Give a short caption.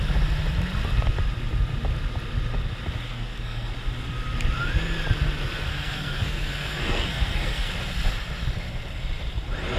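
Yamaha VX Sport WaveRunner's four-stroke engine running under way, its note stepping up and down with the throttle over the rush of spray and wind.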